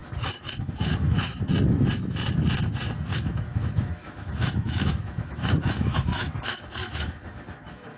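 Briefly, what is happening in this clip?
Electric arc welding on a steel frame.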